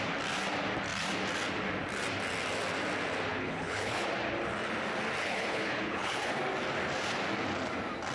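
Monster truck's supercharged V8 revving loudly, rising and falling as the truck jumps and climbs over the dirt mounds, heard in a large arena.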